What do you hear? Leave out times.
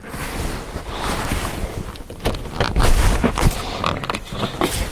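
A plywood strip being worked into place inside a cabinet opening: scattered knocks, taps and scraping.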